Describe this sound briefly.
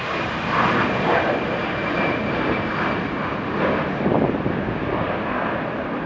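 Four CFM56 turbofan engines of an Airbus A340-300 running at takeoff thrust as it lifts off and climbs away: a steady, loud rush of jet noise.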